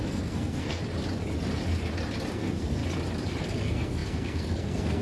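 Steady, loud low rumble of a vehicle or machinery, with a deep hum underneath.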